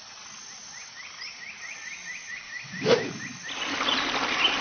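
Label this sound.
nature ambience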